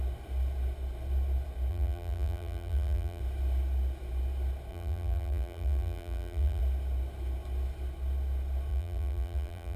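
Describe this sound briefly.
Sportfishing boat's engines running while trolling, a steady low rumble that flutters in level.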